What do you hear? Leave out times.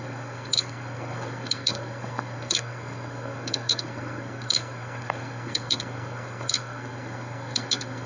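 Wooden grasshopper escapement clock ticking.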